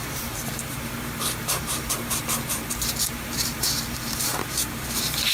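Felt-tip marker drawing on paper resting on a laptop: faint, short scratchy strokes and taps of the tip, with a louder stroke near the end.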